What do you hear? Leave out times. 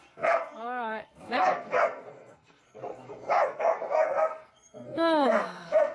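Whippets barking repeatedly: about a dozen short barks at a fairly even pace, broken by two longer whining calls.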